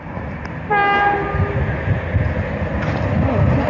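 An approaching LNER InterCity 225 express sounds one short horn blast about a second in. The rumble of the train then grows steadily louder as it nears.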